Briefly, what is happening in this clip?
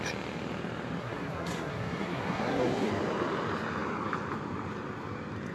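Wind buffeting the microphone over steady road noise.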